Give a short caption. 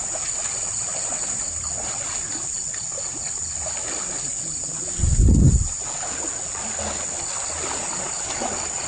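Steady, high-pitched insect chorus from the vegetation, with faint splashing of people wading through a shallow, muddy pool.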